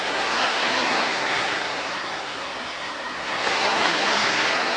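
Lake Superior waves breaking on the shore: a steady wash of surf that swells, eases off and rises sharply again a little past halfway.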